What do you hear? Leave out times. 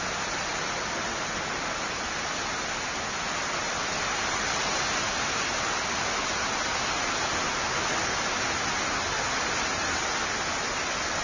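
Heavy rain and strong wind of a cyclone, a loud, steady rushing noise.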